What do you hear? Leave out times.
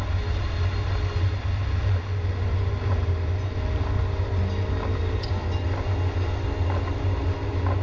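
Car driving on a wet highway in heavy rain: a steady low road and engine rumble with a continuous hiss of tyres on wet pavement and rain over it.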